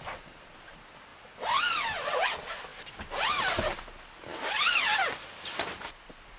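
Tent window zipper being pulled open, three long zips about a second and a half apart, each rising then falling in pitch, with the fabric flaps rustling between them.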